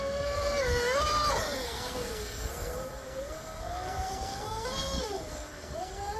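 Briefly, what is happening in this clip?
Electric RC speedboat's TP Power 4060 brushless motor and surface-running prop whining at high speed.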